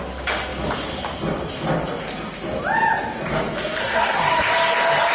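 Metal folding chairs clacking and knocking as they are folded and carried, a few irregular knocks. About three and a half seconds in, audience applause and cheering start to build.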